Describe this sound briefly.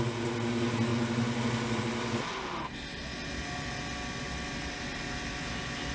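Ultrasonic cleaning tank in operation, its 28 kHz and 72 kHz transducers and degassing/microbubble circulation unit switched by a control box, giving a steady electrical hum and buzz.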